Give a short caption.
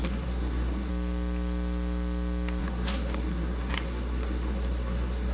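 Loud, steady electrical mains hum in the sound system's audio feed, with a few faint rustles and clicks of papers being handled at the podium microphone.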